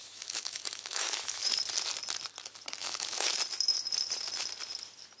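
Crinkly soft baby toy being rustled and crinkled by hand, a dense crackling rustle for about five seconds, with a faint steady high tone joining about one and a half seconds in.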